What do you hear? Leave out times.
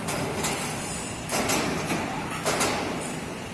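Loud, steady rumble and clatter of heavy steel machinery: steel pole molds on the roller wheels of a centrifugal concrete pole spinning machine.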